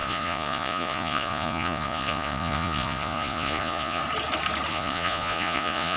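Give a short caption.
Pieces of half chicken deep-frying in a large wok of hot oil: a steady sizzle of hard-bubbling oil, with a steady tone underneath.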